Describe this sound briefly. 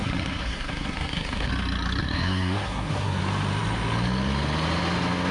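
Off-road vehicle's engine running.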